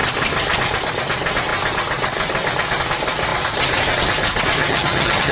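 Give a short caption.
A small motorised tool running steadily with a fast, even rattle.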